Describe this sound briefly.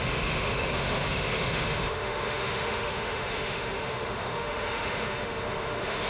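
DON-1500B combine harvester running steadily while cutting wheat: a loud, even drone of diesel engine and threshing machinery with a set of steady whining tones.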